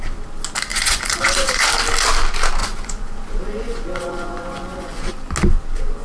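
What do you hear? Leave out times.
Foil trading-card pack wrappers crinkling and tearing as packs are opened, with cards being handled.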